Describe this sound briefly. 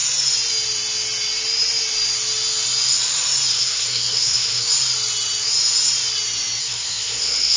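Air-powered orbital sander whining as it sands a pine slab, its pitch wavering with the pressure on the wood.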